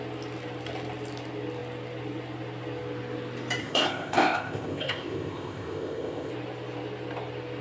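A steel spatula and steel cookware clinking and clattering as fried fish pieces are lifted out of a wok of oil, with a short run of sharp clanks about three and a half seconds in, over a steady low hum.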